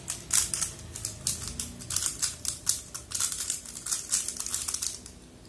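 3x3 plastic speed cube being turned rapidly by hand, its layers clicking and rattling in quick irregular runs. The turning dies away about five seconds in.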